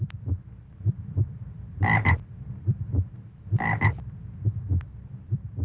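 Frogs croaking: a steady run of low, irregular croaks, with two louder, higher double calls about two and four seconds in.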